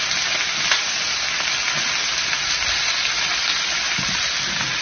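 Ribeye steak and vegetables sizzling in a hot cast iron pan: a steady high hiss with a few faint crackles.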